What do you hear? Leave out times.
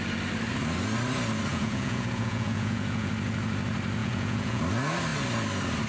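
Honda CBR250 MC19 Hurricane's 250cc inline-four running on its freshly tuned and synced Keihin carburetors. It idles steadily.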